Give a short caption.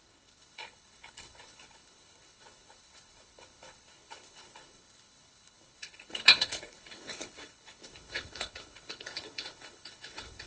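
Bolts being fitted and tightened on a metal antenna mounting bracket: faint scattered metallic clicks.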